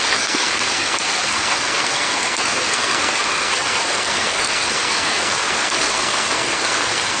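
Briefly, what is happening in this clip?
Fish curry sizzling and bubbling in a wok over a wood fire, a steady hiss.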